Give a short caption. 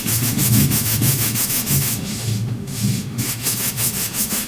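Horsehair brush buffing paste wax on dyed leather by hand: quick, even back-and-forth strokes of bristles scrubbing over the waxed surface, polishing it to a gloss.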